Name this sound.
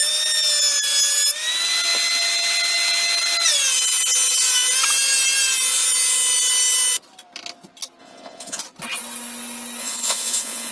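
planer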